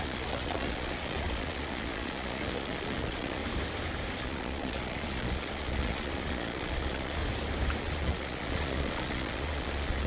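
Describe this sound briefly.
Steady rushing of running water, like a stream, with wind rumbling on the microphone and a few faint ticks.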